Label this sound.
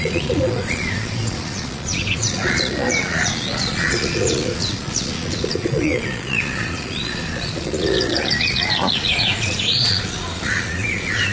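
bird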